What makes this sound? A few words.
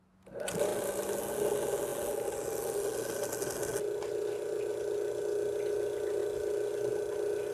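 booster pump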